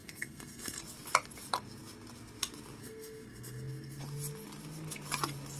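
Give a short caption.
Pokémon trading cards handled in the hand, the cards snapping and sliding against one another in scattered light clicks.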